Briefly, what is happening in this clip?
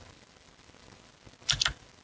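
Typing on a Redragon mechanical gaming keyboard.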